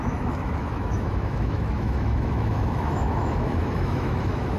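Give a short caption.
Steady road traffic: cars driving past on a city street, a continuous low rumble of engines and tyres.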